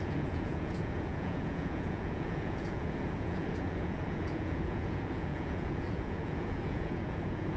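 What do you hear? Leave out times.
Guangzhou Metro Line 6 linear-motor train heard from inside the car, running through the tunnel with a heavy, steady rumble.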